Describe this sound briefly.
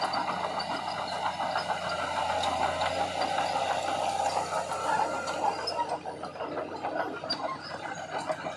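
Crawler bulldozer working, its engine running and its steel tracks squealing, with a few knocks.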